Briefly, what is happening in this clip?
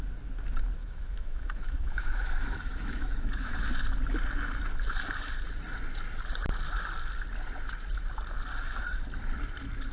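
Water splashing and rushing along a fishing kayak's hull as it moves, with paddle strokes and a constant low wind rumble on the camera microphone.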